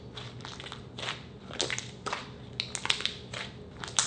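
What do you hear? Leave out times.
Hands squishing and kneading pink slime, making sharp wet pops.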